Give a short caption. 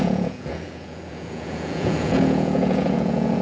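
International 9900i truck engine pulling under load, heard from inside the cab.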